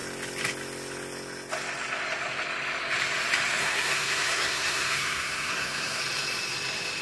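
Battery-powered TOMY Trackmaster toy trains running on plastic track: a steady motor whir under the rattle of wheels and trucks on the track. There is a click about half a second in, and the rattle grows louder from about one and a half seconds in.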